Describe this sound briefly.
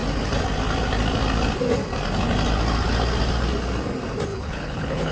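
Manitou Terex backhoe loader's diesel engine running under load as its front bucket pushes and levels soil, the engine sound rising and falling with the work.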